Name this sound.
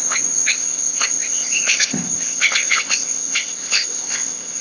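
birds and insects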